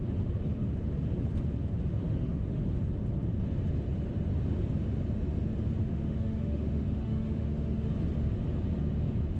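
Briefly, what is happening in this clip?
Car on the move at a steady speed: an even, low rumble of tyre and engine noise with a faint steady hum, unchanging throughout.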